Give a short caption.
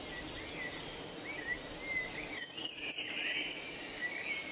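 Forest birdsong in spring.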